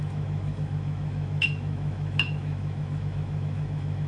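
Wooden chopsticks tapping against a glass jar: two sharp, ringing clinks, about one and a half seconds in and again under a second later, over a steady low hum.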